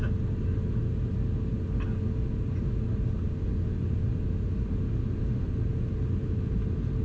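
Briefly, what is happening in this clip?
Boeing 717-200 airliner cabin noise while climbing out after takeoff.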